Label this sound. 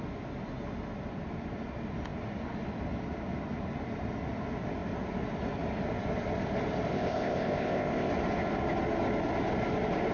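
diesel locomotive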